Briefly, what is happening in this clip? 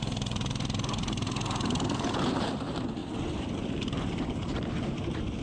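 Mini bike's small engine running steadily as it tows sleds across a ridge of broken lake ice.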